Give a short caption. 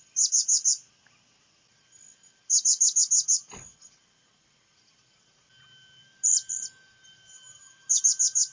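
Blue-crowned hanging parrots calling.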